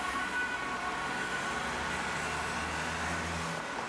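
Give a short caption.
Ambulance siren sounding on an emergency run, alternating between two pitches, over road traffic noise.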